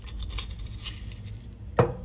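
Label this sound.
bowl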